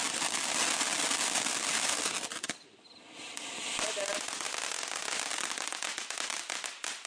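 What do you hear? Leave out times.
Ground fountain firework spraying with a steady hiss.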